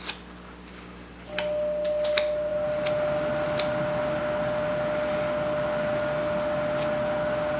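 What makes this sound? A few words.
carving knife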